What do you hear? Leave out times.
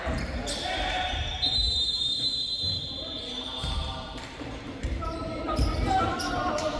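Basketball being dribbled on a hardwood gym court, its bounces ringing in a large hall, with players' voices calling out throughout.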